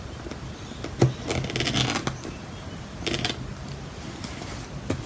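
A knife scraping and picking at the packing tape on a cardboard mailing box: faint, scattered scratches and ticks, without cutting through.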